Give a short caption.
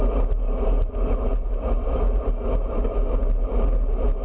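Steady wind rush and road noise on a bike-mounted camera's microphone as a road bike rolls along at speed, with a deep rumble underneath.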